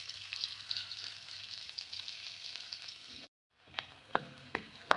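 Sliced onions, bay leaves and cumin sizzling in hot mustard oil in a karahi. About three and a half seconds in, the sizzle drops out briefly, then the onions are stirred with a spatula, with a few sharp knocks against the pan.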